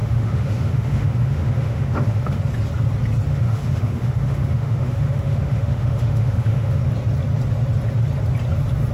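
Steady low rumble from kitchen equipment, with no sizzle standing out; a single faint click comes about two seconds in.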